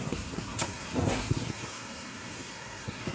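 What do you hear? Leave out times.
Moving air buffeting the microphone.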